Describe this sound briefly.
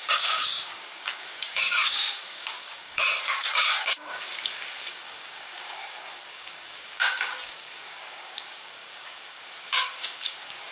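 A spoon scraping and clinking against a frying pan and dishes.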